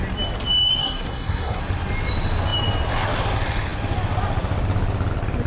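Motorcycle engine idling steadily with a low rumble amid street traffic, with a short, high-pitched beep about a second in.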